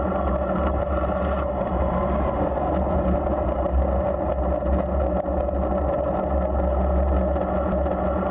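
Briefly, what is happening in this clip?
Battle tank's engine running steadily, heard close up from a camera mounted on the turret: a loud, unbroken drone with a deep rumble.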